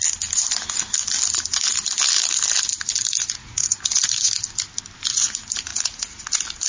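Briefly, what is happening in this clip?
A foil trading-card pack wrapper being torn open and crinkled by hand.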